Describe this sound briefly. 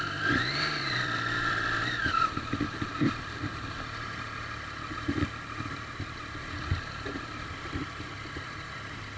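Triumph Street Triple's three-cylinder engine running at low speed.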